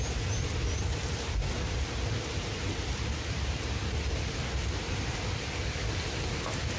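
Steady low hiss of outdoor background noise, with a single soft tap about one and a half seconds in.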